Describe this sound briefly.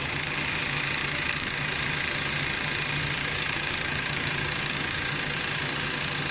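Industrial sewing machine running continuously as it sews white zipper tape, a steady mechanical running noise over a constant low hum.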